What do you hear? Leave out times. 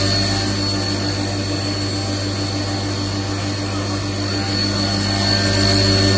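2004 Haas Mini Mill spindle running free at about 5,000 rpm: a steady whine made of several pitches.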